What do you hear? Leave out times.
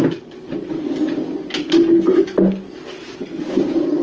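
Sharp knocks and clatter of a small child's hand handling things on a kitchen countertop, about five of them, over a steady low hum that stops and starts.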